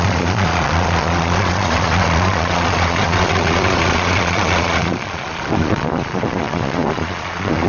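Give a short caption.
Cummins 6.7-liter inline-six turbo diesel idling.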